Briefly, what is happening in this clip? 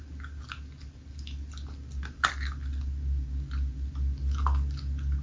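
Puppy chewing raw chicken wing bones: a string of short, sharp crunches and clicks.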